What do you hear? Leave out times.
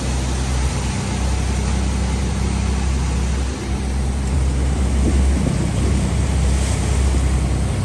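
Strong wind and rushing sea spray over a steady low engine drone, heard out on a motor yacht's open deck in heavy weather.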